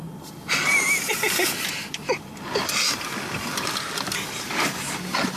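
Hushed whispering passed from ear to ear, broken by stifled giggles and short bursts of laughter, over a low steady hum inside a car.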